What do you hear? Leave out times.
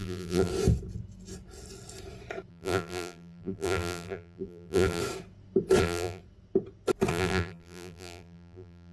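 Kitchen knife cutting an onion on a wooden cutting board.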